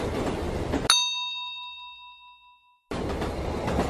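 Steady rumble of a moving metro train that cuts off abruptly about a second in, replaced by a sharp, bright ding with several ringing tones that fades away over about two seconds; the train rumble cuts back in near the end.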